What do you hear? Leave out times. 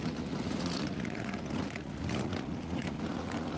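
A group of 1960s British motorcycles running and revving as they pull away one after another, their engines overlapping in loud, continuous exhaust noise.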